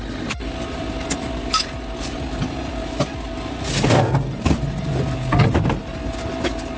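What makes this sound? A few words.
welder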